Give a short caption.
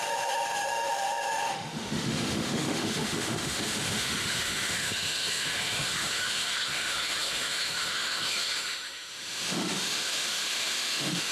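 Steam locomotive (USATC S160 2-8-0 No. 2251 Omaha) working hard with rapid exhaust beats, heard from the train.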